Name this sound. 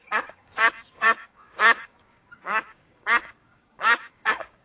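goose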